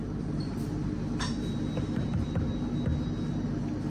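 A few short, dull knocks in quick succession about two to three seconds in, over a steady low room hum, with a faint thin high tone in the middle.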